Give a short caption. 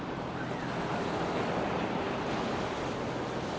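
Ocean surf breaking on a rocky beach and washing up the sand.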